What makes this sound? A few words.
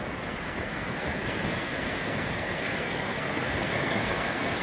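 ocean surf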